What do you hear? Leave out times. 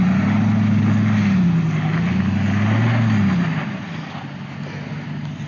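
Engine of a lifted Jeep Grand Cherokee crawling over rock.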